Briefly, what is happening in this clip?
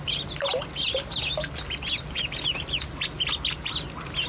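A brood of many ducklings peeping continuously, a dense overlapping chorus of short high-pitched peeps.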